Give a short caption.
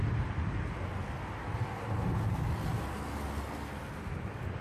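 Gusty wind ahead of a storm blowing on the microphone.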